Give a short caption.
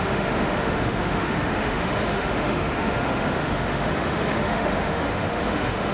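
Steady city road traffic noise, a continuous low rumble of vehicles with no distinct events standing out.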